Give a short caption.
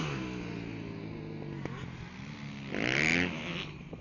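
Dirt bike engines revving up and down as the bikes ride the track.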